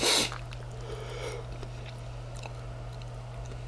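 A person sneezing once, sharply and loudly, about a quarter second in, followed by a softer breathy sound about a second later, over a steady low hum.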